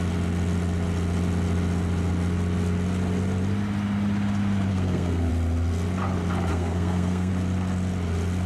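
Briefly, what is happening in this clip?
Caterpillar 330C hydraulic excavator's diesel engine running steadily under working load, its note rising and dipping several times as the boom and bucket are worked. A few scraping clatters from the bucket in the mud.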